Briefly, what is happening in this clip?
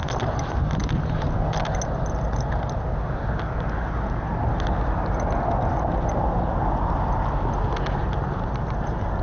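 Crackling and rustling of leaves and twigs handled close to a body-worn camera.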